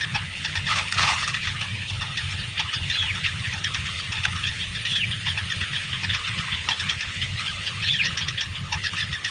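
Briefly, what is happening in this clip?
Bittern chicks calling at the nest: many short, high begging calls repeated over a steady low rumble.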